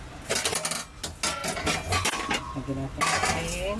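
Clinks and clatter of kitchenware at an aluminium cooking pot: a run of sharp knocks over the first couple of seconds and another short burst about three seconds in.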